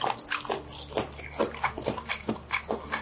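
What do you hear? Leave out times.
Close-miked chewing and mouth smacking of mouthfuls of rice bowl, with a wooden spoon clicking and scraping against brass bowls. Dense irregular clicks throughout, with a few longer noisy stretches.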